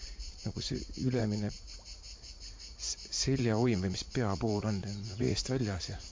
Walking & talking. Text:
This riverside is so mysteriously awesome. I found another access. There's a bamboo field and some ancient trees bowing above the river which seems to be deep because I can't see the bottom, yet the water is clear. The fish in the river are so big, hardly measurable with arms-length! I can't believe seeing it in the open nature.... I've never seen anything like this in Estonia. I think these fish would weigh around 20 kilos. I see one now as I speak - floating in the water, upper fin next to the head reaching out of the water, sunbathing, like these elderly people up on the balcony there. The big trouts, big in the Estonian sense, you can see their flocks here... I'm going back to the street.
After having been hiking up and down and up and down in the mountains of Bad Urach, these little ups and downs of this Mediterranean city seem nearly insignificant. It's only about thirty miles to Saint Tropez, by the way.
Here it is, my hotel corner.